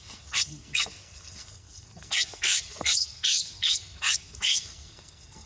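A baby monkey's shrill distress screams: a few short cries, a brief pause, then a quick run of about eight more, ending about four and a half seconds in, while its mother grips it close.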